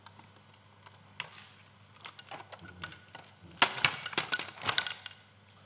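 Hands handling an open-reel video tape recorder: scattered clicks, then a busy cluster of sharp knocks and rattles from a little under four seconds in to about five seconds in.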